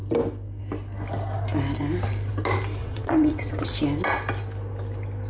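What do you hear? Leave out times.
Wooden spoon knocking and scraping against a stainless steel pot while mixing raw chicken pieces into a thick herb-and-vegetable paste.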